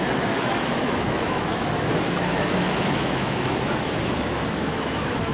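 Busy city street ambience: steady traffic noise with indistinct voices of passers-by, a vehicle's low engine sound most prominent in the first half.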